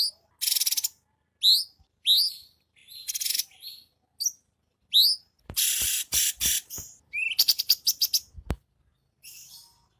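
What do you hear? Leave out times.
Recorded birdsong of cucak cungkok, cililin and kapas tembak mixed together: a run of short, sharp high chirps that sweep down in pitch.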